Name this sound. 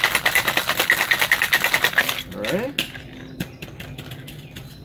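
cocktail shaker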